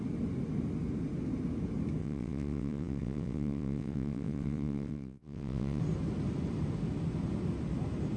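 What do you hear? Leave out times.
Steady, low cabin drone of a Boeing 777-300ER in cruise, airflow and engine noise heard from inside the economy cabin.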